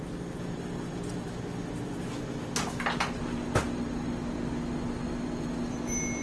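Kitchen background hum, with a few sharp clicks or knocks about two and a half to three and a half seconds in, likely from steel bowls being handled.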